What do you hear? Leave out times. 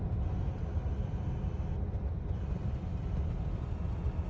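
Steady low rumble of a box truck's engine and road noise heard from inside the cab while driving.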